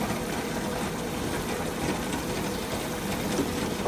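Pot of rice at a rolling boil, a steady bubbling hiss, stirred now and then with a wooden spatula; a faint steady hum underneath.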